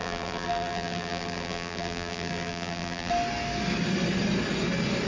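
Electric hair clippers buzzing steadily while cutting short hair, with a thin steady tone in the hum that stops a little over halfway through.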